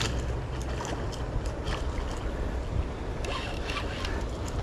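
Steady low wind rumble on the microphone, with scattered light clicks and rattles of fishing tackle being handled while a lure is freed from another angler's line.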